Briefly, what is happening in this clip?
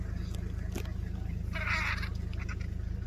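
Vehicle engine idling steadily with a low, even hum.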